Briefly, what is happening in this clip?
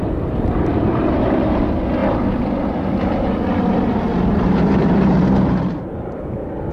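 Propeller drone of a formation of Yak-52/Yak-54 aerobatic planes and their nine-cylinder radial piston engines passing overhead, swelling louder.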